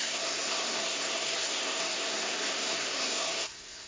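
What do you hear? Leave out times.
Hegner scroll saw running and cutting a wooden board with a number 5R blade: a steady hissing sound over a constant hum.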